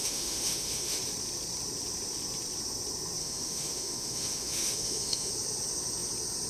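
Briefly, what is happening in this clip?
Steady, high-pitched insect chorus droning throughout.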